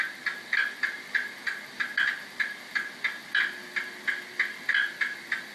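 Sound decoder of a Bachmann OO-gauge class 37 model diesel locomotive playing a steady, even ticking, about three ticks a second, as part of its start-up sound.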